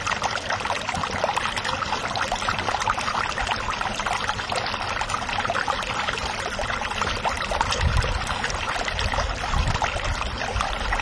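Heavy rain falling, a steady loud hiss made of countless small drop impacts, with a few low rumbles from about seven and a half seconds in.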